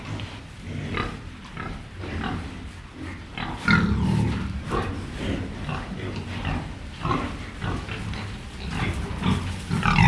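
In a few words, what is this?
cat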